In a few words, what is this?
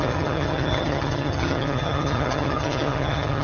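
cart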